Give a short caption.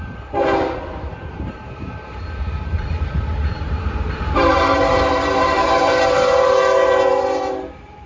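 Raised Nathan K5HL air horn on a GE Evolution (GEVO) locomotive sounding the grade-crossing signal.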